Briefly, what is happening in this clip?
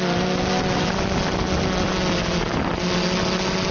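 Multirotor drone's motors and propellers running steadily, a loud buzzing drone with wind noise on the microphone, heard from the camera it carries.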